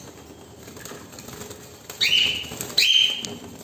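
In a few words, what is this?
cockatiel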